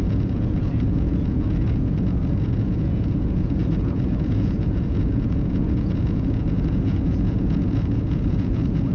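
Steady low rumble of an Airbus A330's cabin in flight: engine and airflow noise heard from a window seat.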